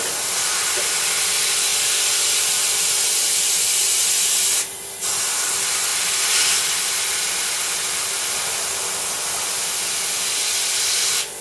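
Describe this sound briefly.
Gravity-feed airbrush hissing steadily as it sprays paint, the airflow stopping and restarting several times.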